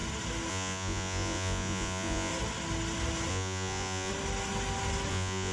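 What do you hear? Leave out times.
PBS TP 100 turboprop engines running on the ground: a high turbine whine over the drone of the propellers.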